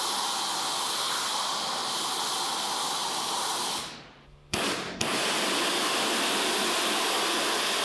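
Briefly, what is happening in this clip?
Kärcher high-pressure washer spraying a water jet onto the fins of removed car radiators to wash out the dirt, a steady hiss of spray.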